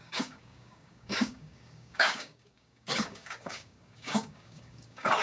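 A shih tzu makes a series of short, harsh vocal outbursts, about seven, roughly one a second, with the longest and loudest near the end. It is protesting against being held and handled.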